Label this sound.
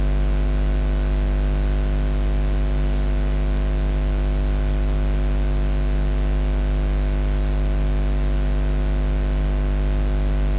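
hum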